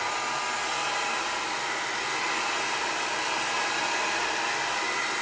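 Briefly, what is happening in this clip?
Le Compact travel hair dryer running on its top fan speed: a steady rush of air with a constant whine.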